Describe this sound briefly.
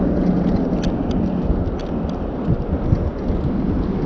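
Wind buffeting a handlebar-mounted action camera's microphone while cycling, with tyre rumble and small rattles from the bike. Road traffic passes alongside.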